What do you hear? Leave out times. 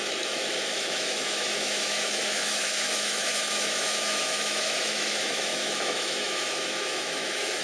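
Tow boat's engine running steadily at speed, mixed with wind and the hiss of the boat's wake and spray.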